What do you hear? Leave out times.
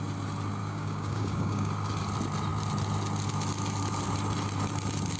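Preet tractor's diesel engine running steadily under load in the field, growing louder as it draws nearer.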